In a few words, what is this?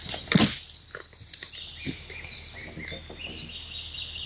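birds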